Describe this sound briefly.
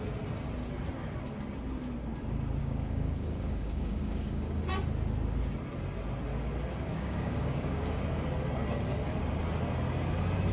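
Scania L94UB bus's DC9 five-cylinder diesel engine running steadily as the bus drives, with road noise, heard from on board.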